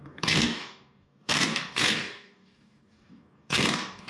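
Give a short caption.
Metal tools working the seized lower control arm nut and bolt of a 2003 Jeep Wrangler: a series of about seven short, sharp metallic bursts with short gaps, the last one longer.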